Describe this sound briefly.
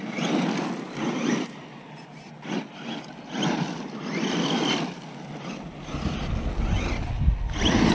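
Redcat TR-MT10E 1/10-scale electric RC monster truck running on a 2S battery over loose dirt: about four throttle bursts of motor whine rising in pitch, with tyres scattering dirt.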